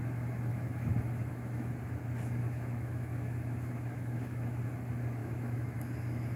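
Steady low hum with faint background noise, and a soft bump about a second in.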